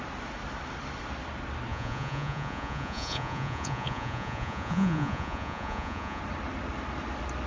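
A woman's closed-mouth "mmm" hum while chewing a mouthful of hot food. It starts about one and a half seconds in, holds low and steady for about three seconds, then briefly rises and falls in pitch. A low steady rumble runs underneath.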